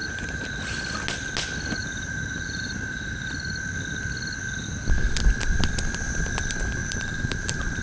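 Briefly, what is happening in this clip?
Night insects keep up a steady high trill.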